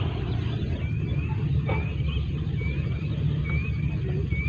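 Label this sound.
bird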